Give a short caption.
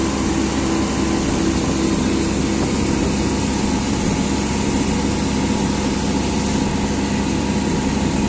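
Engine of a passenger engine boat running steadily while under way, a constant drone with an even hiss of water and wind over it.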